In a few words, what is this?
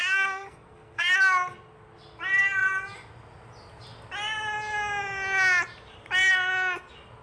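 cat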